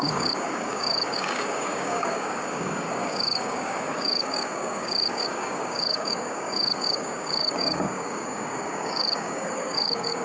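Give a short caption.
Night insects, likely crickets, chirping.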